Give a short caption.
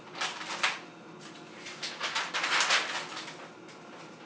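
Sheets of packing paper rustling and crinkling as they are pulled over and folded around a stack of dinner plates.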